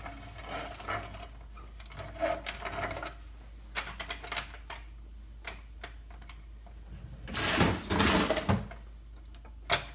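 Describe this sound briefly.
Scattered clanks and knocks of hand tools and wood blocks being handled and set in place against a Jeep's front axle.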